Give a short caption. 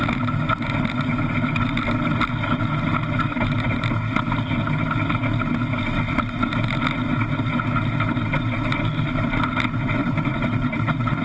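Iceboat sailing over rough lake ice: a steady, loud rumble and hiss from the runners scraping the ice, carried through the wooden hull, with rushing air.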